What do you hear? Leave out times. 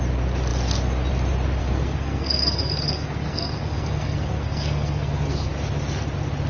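A steady low engine hum.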